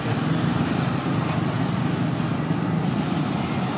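Steady low rumble of nearby road traffic.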